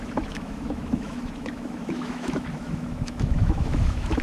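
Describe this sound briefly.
Water splashing and lapping against a kayak's hull, with short splashy ticks.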